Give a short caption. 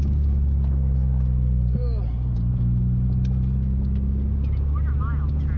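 Inside the cabin of a Honda Civic with a swapped H22 four-cylinder VTEC engine, on the move.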